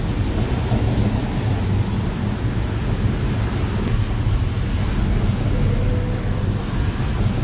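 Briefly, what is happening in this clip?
Steady low hum of a honey bee colony on an open hive frame, mixed with a rumble like wind on the microphone.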